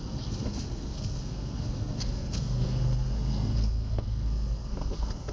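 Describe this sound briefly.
Buick Rendezvous SUV driving, heard from inside the cabin.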